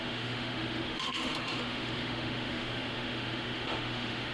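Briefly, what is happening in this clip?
Steel combination square clinking against a welded steel plate as it is set down and moved into place: a few light metallic clinks.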